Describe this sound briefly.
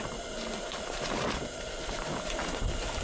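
Plastic tarp rustling and crinkling as it is lifted and spread out.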